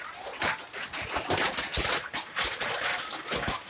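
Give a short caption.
Hailstorm with heavy rain: an even rain hiss under a dense, irregular patter of sharp clacks as hailstones strike the road and nearby surfaces.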